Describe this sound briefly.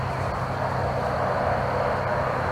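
Outdoor ambience.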